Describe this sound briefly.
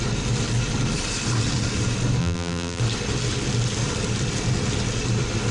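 Fish sizzling on an outdoor grill, a steady crackling hiss, with wind rumbling on the microphone.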